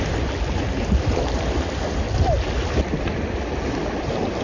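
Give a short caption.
Lake water lapping and splashing against granite shore rocks, with wind rumbling on the microphone.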